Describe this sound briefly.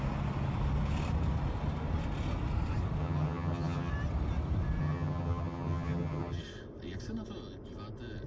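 Steady vehicle driving noise, engine and road rumble as picked up by a dashcam, with indistinct voices.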